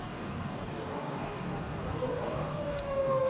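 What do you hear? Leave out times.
Motorcade sirens wailing, long tones falling slowly in pitch.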